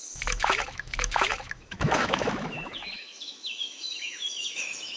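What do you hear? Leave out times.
Thin stream of water trickling from a tiny toy watering can onto sand.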